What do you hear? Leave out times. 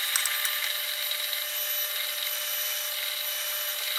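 Pillar drill running steadily, its 4.2 mm twist drill boring tapping holes for an M5 thread into a block of aluminium: a constant motor tone with the hiss of the cutting and a few faint ticks.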